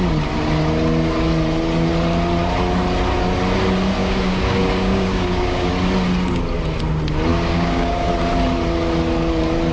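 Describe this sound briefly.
Mitsubishi Pajero engine running hard under load, heard from inside the cabin.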